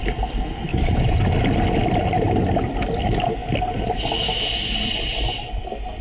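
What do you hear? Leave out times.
Scuba diver breathing through a regulator underwater: three short hissing inhalations with a faint whistle, each between rumbling bursts of exhaled bubbles.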